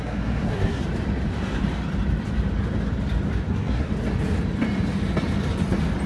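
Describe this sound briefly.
Freight cars (covered hoppers, tank cars and boxcars) rolling steadily past: a continuous low rumble of steel wheels on rail.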